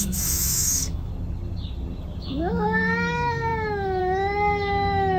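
Two cats squaring off in a territorial standoff: a low growl, a brief hiss near the start, then one long wavering caterwaul of about three seconds that sinks back into a low growl near the end.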